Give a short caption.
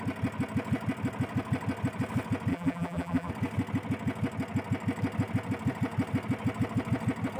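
Small engine of a motorized outrigger fishing boat running steadily with a rapid, even pulsing beat.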